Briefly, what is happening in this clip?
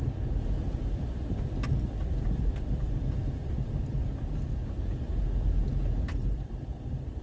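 Inside a car driving slowly over an unpaved sandy road: a steady low rumble of engine and tyres.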